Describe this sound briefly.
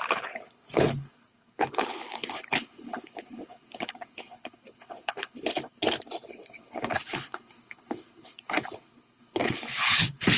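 Shrink-wrapped cardboard hobby boxes of 2016-17 Panini NBA Hoops basketball cards being handled and restacked by hand: irregular scraping, crinkling of the plastic wrap and a few thunks as boxes are set down.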